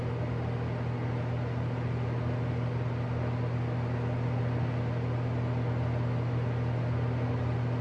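A steady low electrical-sounding hum with an even hiss over it, unchanging throughout.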